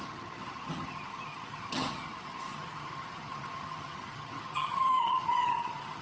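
Two soft clicks in the first two seconds, then a baby monkey gives a high-pitched call in two short parts near the end.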